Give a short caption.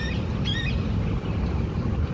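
Black-and-white stray kitten giving four short, high mews.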